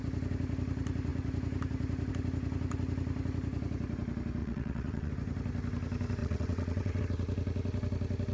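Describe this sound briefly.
Honda VTR250's V-twin engine idling steadily through a megaphone shorty slip-on exhaust while it warms up after a cold start.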